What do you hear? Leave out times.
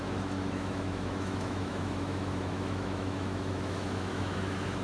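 Brass foundry casting machinery and furnace running: a loud continuous drone with a steady low hum. Now and then there are short hisses and clanks from the gravity casting machine, whose hot die is steaming.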